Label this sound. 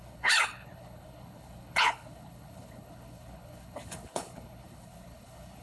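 puppy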